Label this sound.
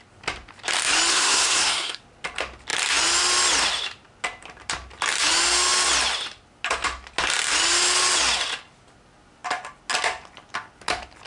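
impact wrench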